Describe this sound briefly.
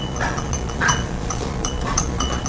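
Glass stirring rod clinking lightly and repeatedly against the inside of a small glass beaker as a titration sample is stirred, each tap ringing briefly.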